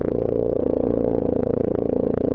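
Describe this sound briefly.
Yamaha Grizzly ATV engine running on a rough dirt trail.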